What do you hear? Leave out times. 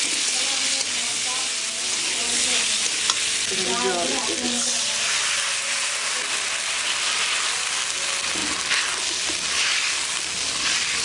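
Mango chutney sizzling in a pan of hot oil as it is stirred.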